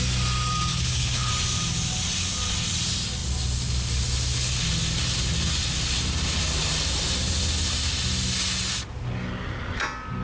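A steady spraying hiss that cuts off suddenly about nine seconds in, followed by a single sharp click about a second later.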